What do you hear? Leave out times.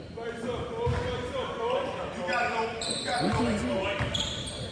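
A basketball bouncing on a hardwood gym floor during live play, with the hollow echo of a large gym.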